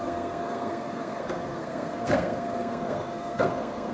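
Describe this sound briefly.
Small cooling fan of an IGBT inverter welding machine running with a steady whir and a thin steady tone, fairly loud for so small a fan. Four short knocks sound as the machine's sheet-metal case is handled.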